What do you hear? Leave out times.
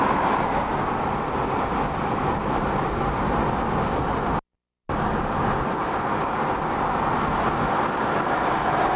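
Steady road noise inside a car's cabin at freeway speed, the hum of tyres and engine.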